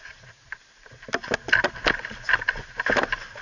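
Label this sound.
footsteps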